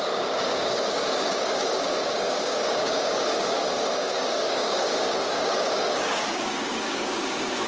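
Sievert propane gas torch with a standard burner burning steadily into a thermalite-block gas forge, a loud even rush of flame heating the forge to red heat to anneal a cold chisel. About six seconds in, the rush turns slightly duller and quieter.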